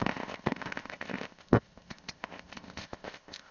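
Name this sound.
socket tool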